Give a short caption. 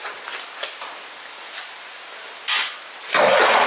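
Light taps and knocks from a steel car mudguard being handled on a workbench.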